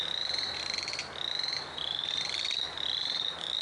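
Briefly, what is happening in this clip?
A chorus of frogs calling.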